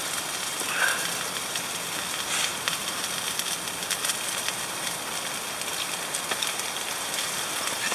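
Beef skirt sizzling on the wire grill of a charcoal shichirin, a steady hiss with faint crackles from the coals.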